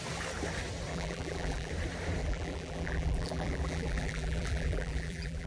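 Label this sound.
ocean waves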